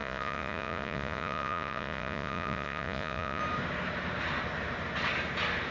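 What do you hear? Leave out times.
Heavy construction equipment's backup alarm beeping in a steady repeating pattern over the low rumble of machinery.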